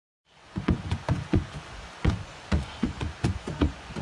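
Silence, then about half a second in, footsteps climbing wooden stairs begin: irregular knocks of shoes on the wooden treads, several a second.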